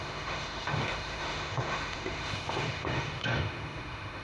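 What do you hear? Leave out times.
Wooden spatula stirring raw chicken breast strips and chopped onion in a frying pan, with a faint sizzle of oil. A few short scrapes and taps of the spatula on the pan.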